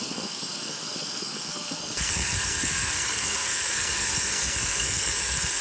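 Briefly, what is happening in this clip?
Electric bench polisher running steadily, its wheel spinning with a constant whirring hum while small metal parts are held against it to polish them.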